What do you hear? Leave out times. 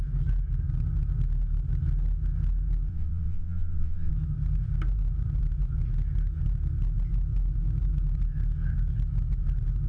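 Engines of a crew transfer vessel running, a steady low rumble heard from on board.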